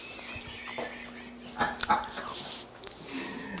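A person quietly chewing a mouthful of beef and rice, with a few light clicks of a fork against the bowl, a faint steady hum underneath and a soft murmur near the end.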